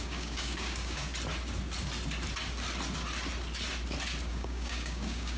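Basset hound puppies' paws and claws pattering on a tile floor: a quick, irregular run of light ticks, over a low steady hum.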